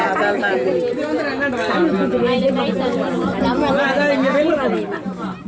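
Several people talking over one another in overlapping chatter, with a steady low hum underneath from about one and a half seconds in.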